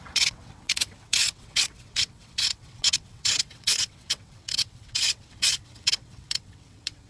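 Socket ratchet wrench being swung back and forth on a bolt at the car's alternator, its pawl clicking in short rasps about twice a second.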